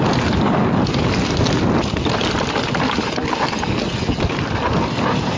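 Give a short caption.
YT Tues Core 4 29 downhill mountain bike riding fast down a loose dirt and gravel trail: tyres rolling and scrabbling over the dirt, with short rattles and knocks from the bike over bumps. Wind buffets the microphone throughout.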